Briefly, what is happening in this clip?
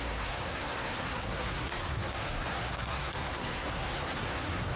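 Steady rain falling.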